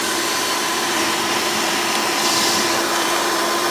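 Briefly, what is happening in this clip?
Hoover Elite upright vacuum with a direct-air (dirty-fan) motor running in tool mode, pulling air through its hose and wand over carpet.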